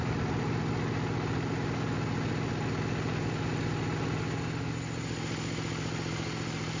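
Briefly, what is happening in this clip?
Sawmill band saw slicing lengthwise through a bayur (wadang) log: a steady machine hum under the hiss of the blade in the wood.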